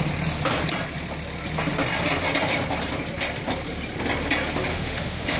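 Heavy diesel engines running steadily at low revs as a farm tractor moves a JCB crawler excavator set on wheels. Scattered short clanks and rattles run through it.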